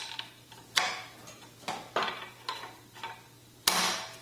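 A three-way hex wrench turning and knocking in the expander bolt of a quill stem, making about seven sharp metallic clicks with a short ring, spaced irregularly. The heaviest knock comes near the end.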